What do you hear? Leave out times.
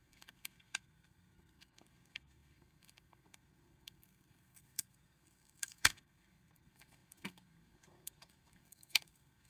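Copper foil shielding tape crinkling and crackling as it is peeled off the projector's metal EMI shield, in irregular sharp crackles.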